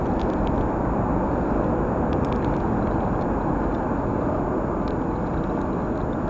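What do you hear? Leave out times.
Steady rumble of road traffic on the highway bridge overhead, with a few faint clicks as the spinning reel is handled.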